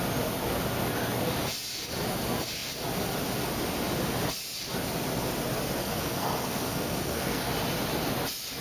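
Steady, loud hiss of a PADE CNC machining centre at work on a wooden moulding, the noise dipping briefly four times.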